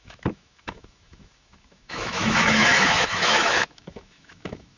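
A power saw runs in one burst of about a second and a half, starting and stopping sharply near the middle, amid scattered knocks and clatter of salvaged lumber.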